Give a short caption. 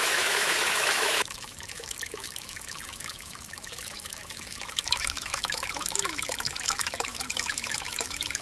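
Running water.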